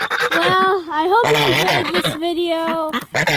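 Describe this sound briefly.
Domestic white geese honking at close range in a run of harsh calls.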